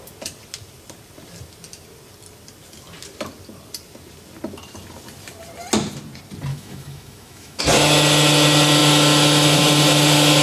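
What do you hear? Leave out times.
A few light clicks and knocks.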